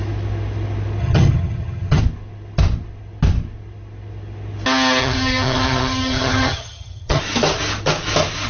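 Hands pressing and patting wallpaper onto a plywood wall: four dull knocks about two-thirds of a second apart, then a steady buzzing hum for about two seconds, then a quick run of light taps near the end.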